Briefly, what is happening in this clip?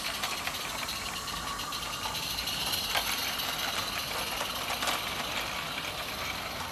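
Garden-scale model trains running on outdoor track, wheels and running gear rattling over the rails.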